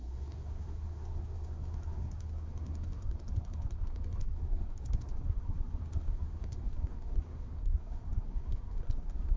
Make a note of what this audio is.
reel to reel tape machine start stop rewind spinout flappy smaller reel
reel, start, rewind, spinout, stop, flappy